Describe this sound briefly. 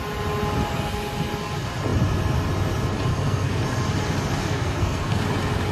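Recycling truck's grapple crane at work, its engine and hydraulics running with a steady mechanical hum and whining tones as it lifts a bulk bag of recyclables.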